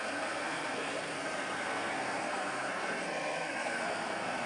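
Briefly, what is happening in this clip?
A steady, loud roar with a hiss that keeps the same level throughout.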